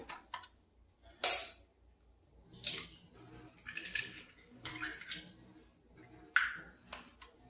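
Eggs cracked on the rim of a ceramic bowl and a fork clinking against the bowl as it beats them: a handful of sharp knocks and clicks at uneven intervals.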